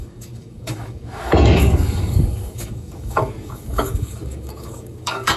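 Heavy steel coil springs on a Vermeer BC1500 woodchipper being put back into place: one loud metal clank about one and a half seconds in, with a short ring, then a few lighter clicks.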